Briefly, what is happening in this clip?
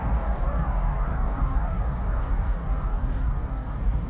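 A cricket trills steadily in fast, even pulses at a high pitch.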